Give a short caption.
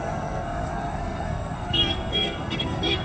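Steady city street traffic noise from passing motorbikes and rickshaws.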